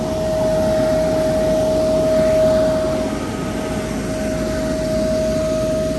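Electric inflatable blower running steadily, a constant whine over a rush of air, as it fills a commercial inflatable water slide.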